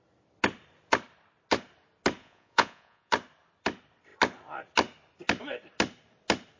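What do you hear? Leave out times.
Hammer driving nails into oak pallet-wood window trim.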